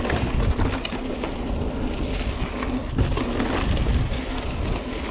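Wind buffeting a ride-along camera's microphone over the rumble and rattle of a mountain bike riding fast downhill on dirt trail, with scattered clicks from the bike and terrain.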